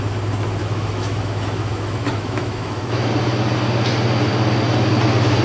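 Steady low hum of a commercial kitchen's exhaust hood fan, a little louder from about three seconds in.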